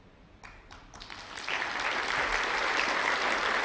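Audience applause: a few scattered claps about half a second in, swelling within the next second into steady, full applause.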